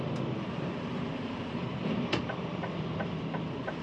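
A DAF XD 8x2 truck's 11-litre PACCAR engine running steadily at low speed, heard from inside the cab. There is a sharp click a little after two seconds in, then a regular light ticking, about three a second.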